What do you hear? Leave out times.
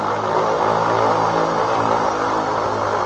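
Razeebuss Radicall V3 electric paramotor's motor and propeller running steadily under power, a whirring drone.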